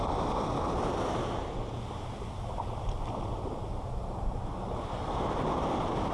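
Small surf waves breaking and washing up over the sand of the beach, a wash swelling in the first second and another building again late on.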